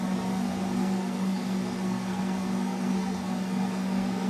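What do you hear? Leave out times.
Wire-feed welder striking an arc on rusty fender metal.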